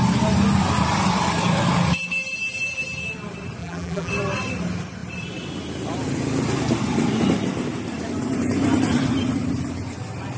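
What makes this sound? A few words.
motorcycle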